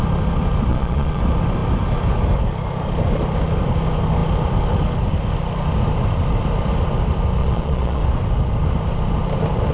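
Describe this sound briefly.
A 97cc motorbike's small single-cylinder engine running steadily under way.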